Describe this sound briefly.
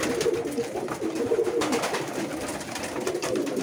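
A flock of racing pigeons cooing continuously in a small wooden loft, many overlapping low, warbling coos rising and falling in loudness.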